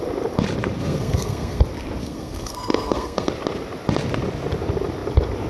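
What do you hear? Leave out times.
Fireworks display: repeated bangs of shell bursts and launches with crackling, irregular and frequent, over a steady low rumble.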